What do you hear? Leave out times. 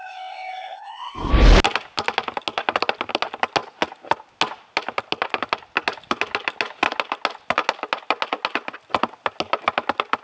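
Tap shoes striking a wooden platform in a fast, dense run of taps.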